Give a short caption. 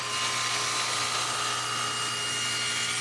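Table saw running and cutting a wood panel on a crosscut sled, a steady hum under the cutting noise.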